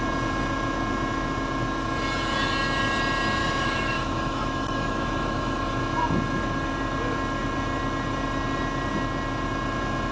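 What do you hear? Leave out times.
Hydraulic machinery of an old ship's deck crane running steadily, heard from inside the operator's cab as a constant mechanical hum with several steady tones.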